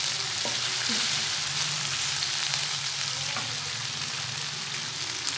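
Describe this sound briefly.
Chicken and vegetables sizzling in a hot stir-fry wok as a wooden spatula turns them through freshly added mustard, with a steady frying hiss and occasional light knocks of the spatula against the pan.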